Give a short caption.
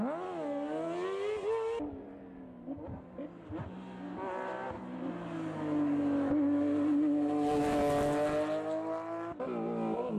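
Several competition cars on a hillclimb in turn, engines revving hard, the pitch climbing and dropping with each gearshift and lift.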